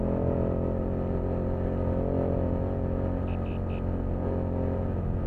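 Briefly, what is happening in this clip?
City street traffic heard from a moving bicycle: cars and motorcycles running and passing.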